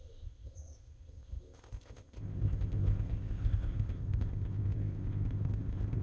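Steady low rumble of a Volkswagen car driving, heard from inside the cabin, starting suddenly about two and a half seconds in. Before it there is a quieter low hum, with a bird calling a few times outside.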